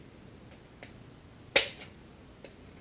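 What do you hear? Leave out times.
A few light metallic clicks from pliers working a wrist-pin retaining clip into its groove in the piston's pin bore: two close together early.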